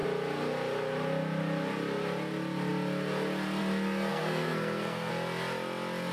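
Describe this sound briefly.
Chevy 383 small-block stroker V8 with a Weiand tunnel-ram intake and two four-barrel carburetors, running on an engine dyno.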